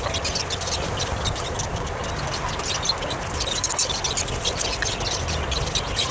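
Garden background with small birds chirping in short, high notes, and occasional light clicks and scuffs from work on a wooden frame.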